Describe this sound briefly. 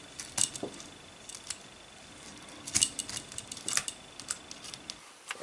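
Small metal chainmail rings clinking and jingling as loose rings and mail sections are handled and woven together, in irregular light clicks.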